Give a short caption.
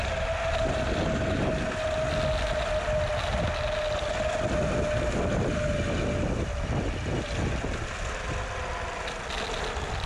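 Steady whine from a moving vehicle, over wind rumbling on the microphone.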